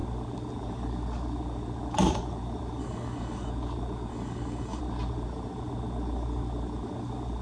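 Low steady hum of a quiet kitchen, with a single sharp click about one and a half seconds in, a metal fork against a foil tray of chicken, and a few faint ticks later as the fork picks at the food.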